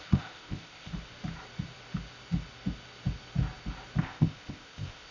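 A quick, uneven run of soft, dull thumps, about two to three a second, from fish-preparation work on a cutting board.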